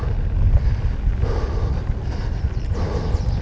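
Mountain bike descending a dirt singletrack at speed: wind buffeting the camera microphone over the rolling noise of knobby tyres on dirt, with light clicks and rattles from the bike.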